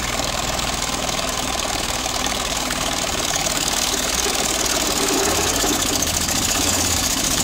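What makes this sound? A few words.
wood chipper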